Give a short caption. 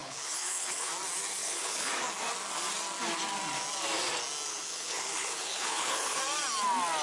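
Several radio-controlled 2WD buggies racing, their motors whining in many overlapping tones that glide up and down as they speed up and slow down, over a steady hiss.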